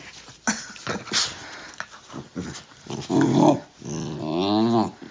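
Small dogs play-fighting: faint scuffling and rustling, then growls from about two and a half seconds in, the last one long, rising and falling in pitch.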